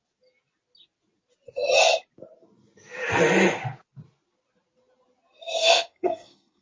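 A person's breath: three short, breathy bursts, about one and a half seconds in, in the middle, and near the end, the middle one the longest.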